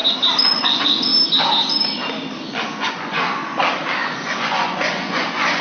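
Grey herons calling at the nest, a run of harsh, rasping croaks that come irregularly, several a second at times. A small bird's thin high notes sound over them in the first two seconds.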